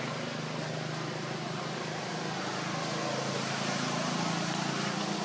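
A steady low engine-like hum under an even background hiss, with no sudden sounds.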